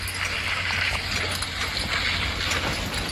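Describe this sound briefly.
Hoofbeats of a pair of Percheron horses walking steadily as they pull a plough through the field.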